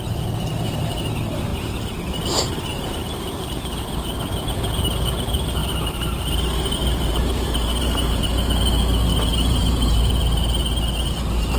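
Crickets chirping in a steady high trill, with a low rumble underneath and a single sharp click nearly two and a half seconds in.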